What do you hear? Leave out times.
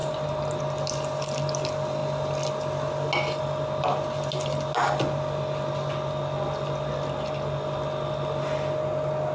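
A steady low hum with scattered light clicks and taps.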